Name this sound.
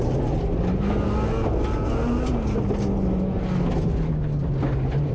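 rally car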